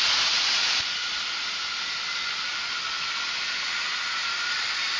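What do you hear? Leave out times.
Model railway trains running on the layout: a steady hiss of wheels on the track with a faint wavering motor whine.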